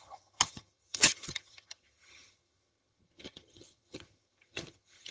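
Plastic DVD cases being handled, put down and picked up: a series of sharp clacks and rustles, the loudest a little over half a second in.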